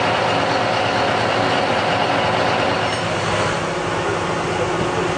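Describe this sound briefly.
Diesel engines of heavy rail-recovery machinery running steadily, a constant mechanical din with a held hum.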